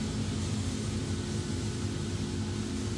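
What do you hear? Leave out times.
Coffee roasting machine running steadily with a beans batch inside: a motor-and-fan hum with a low steady whine under a hiss.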